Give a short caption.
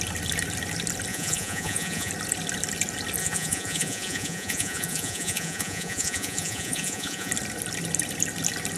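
Aquarium water bubbling and trickling steadily from the tank's aeration and filter, a dense fizz of small bubbles breaking, over a faint steady pump hum.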